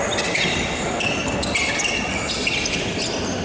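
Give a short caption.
Basketball shoes squeaking on a hardwood gym floor: many short, high squeaks at varying pitches as players run and cut, over a steady hall noise.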